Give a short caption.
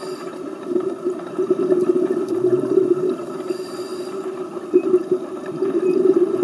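Scuba diver breathing through a regulator underwater.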